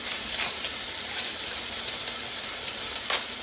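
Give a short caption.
Diced onion sizzling steadily in olive oil in a stainless steel sauté pan, gently browning.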